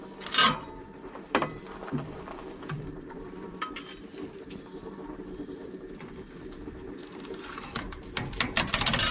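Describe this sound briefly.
Metal spatulas knocking and scraping on the steel cooking grate of a Big Green Egg kamado grill as a raw meatloaf is slid onto it.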